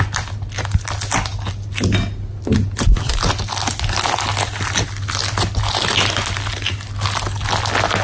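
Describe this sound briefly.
Hands squeezing and kneading slime packed with foam beads, giving a dense crackling and popping of the beads.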